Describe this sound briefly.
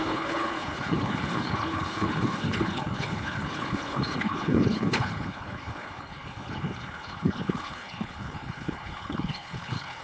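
Kubota M6040SU tractor's diesel engine running under load as it pulls a disc plough through dry soil.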